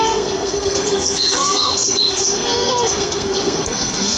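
Small birds chirping and calling, with a cluster of quick high chirps in the middle, over a steady low hum and outdoor background noise.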